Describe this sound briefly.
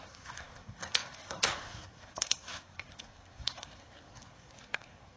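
Butter slime made with glue, Play-Doh and borax solution being stretched and squeezed by hand: a faint, irregular run of sticky clicks and small pops.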